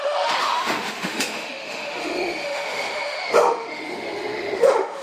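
A dog barking: two sharp barks, about three and a half seconds in and again near the end, over a steady noisy background with a faint high tone.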